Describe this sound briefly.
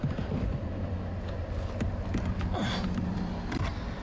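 Cabin air filter being worked out of its plastic housing behind the glove box: light clicks and scrapes of plastic.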